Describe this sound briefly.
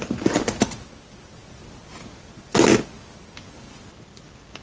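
Fabric rustling and rubbing in the hands as threads are pulled from its edge to fray it.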